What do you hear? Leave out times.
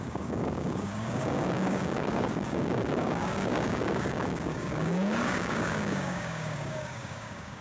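Chevrolet Corvette C6 ZR1's supercharged 6.2-litre LS9 V8 revved several times in quick up-and-down blips.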